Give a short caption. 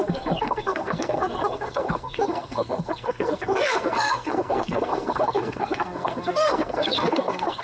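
A flock of chickens clucking steadily as they feed.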